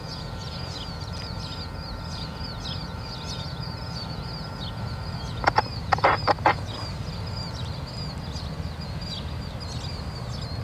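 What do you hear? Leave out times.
A bird chirping over and over.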